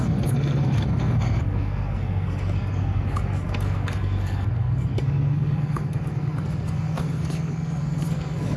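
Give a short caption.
Tennis ball struck back and forth in a rally on a hard court: sharp, irregular pops of racquet hits. A steady low engine hum runs underneath.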